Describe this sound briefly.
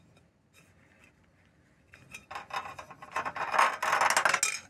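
Baked tart being pushed out of its fluted metal tart tin. A few light clicks.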